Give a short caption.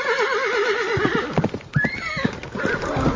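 A monkey calling with wavering, whinny-like cries that bend up and down in pitch.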